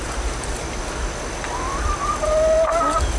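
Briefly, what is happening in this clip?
Chickens clucking.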